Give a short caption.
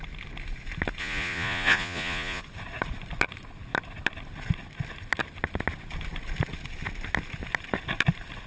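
Mountain bike rattling over a gravel forest trail.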